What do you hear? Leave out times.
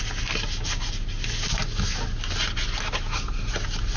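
Sheet of origami paper being folded and creased by hand: faint rustling with scattered soft taps and crinkles.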